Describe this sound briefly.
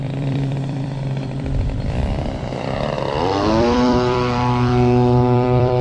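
Large RC model plane's motor and propeller: a faint steady hum.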